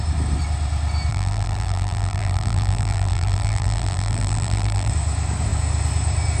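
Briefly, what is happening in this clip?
Indian Railways diesel locomotive passing close by.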